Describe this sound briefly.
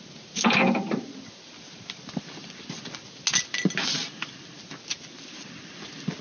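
Metal clinks and rattles from a wing tie-down strap's buckle and hook being unhooked and handled.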